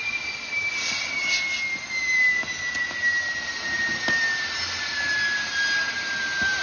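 Castillo fireworks tower burning: spark fountains hiss steadily, with a whistle that falls slowly in pitch and a few crackles and pops.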